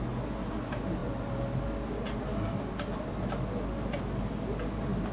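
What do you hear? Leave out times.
Sparse, irregular metallic clicks and taps of a hand wrench against fuel-line fittings in a diesel engine bay, over a steady low hum.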